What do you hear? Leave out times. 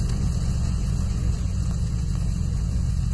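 Black snake firework pellets burning under a red-hot steel ball.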